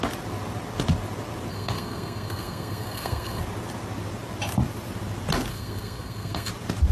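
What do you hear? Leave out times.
Cats sparring on an armchair.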